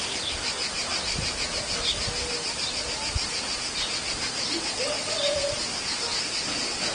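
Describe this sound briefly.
Cicadas buzzing in a steady, high, pulsing drone.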